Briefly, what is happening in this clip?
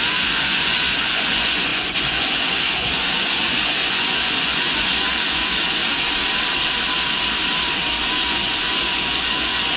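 Power drill driving a large hole saw through fibre-cement (Hardie board) siding.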